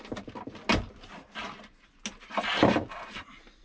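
Handling noise from a thick wiring loom being forced through a tight opening in the car's body: a sharp knock about a second in, then a longer scraping rub near the end, with small clicks between.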